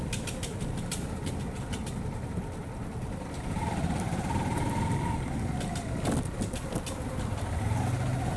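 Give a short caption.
Bajaj Pulsar NS160 motorcycle's single-cylinder engine running under way, a steady low rumble whose pitch rises and falls now and then.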